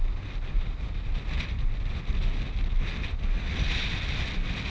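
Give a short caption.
Wind buffeting the microphone.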